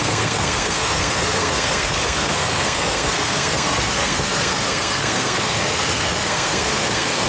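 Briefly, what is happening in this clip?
Waterfall rushing.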